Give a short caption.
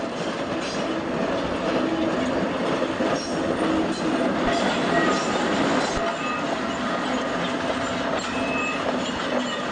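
Coal train of loaded hopper wagons rolling past, wheels clicking over the rail joints with short bouts of squealing.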